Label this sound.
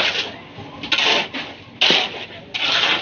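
shovel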